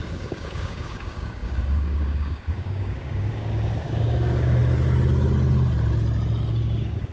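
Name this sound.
car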